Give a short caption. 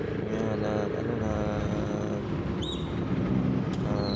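A group of motorcycle engines idling and running together, a steady dense engine noise.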